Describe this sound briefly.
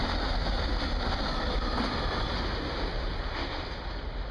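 Amtrak Auto Train autorack cars rolling past close by: a steady noise of steel wheels running on the rails.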